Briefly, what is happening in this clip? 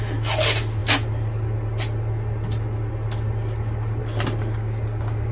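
Handling noise: a few short rustles and taps.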